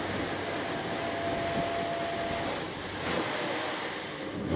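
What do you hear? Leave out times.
Mercedes-Benz Actros 8x4 dump truck tipping a load of granite crushed stone.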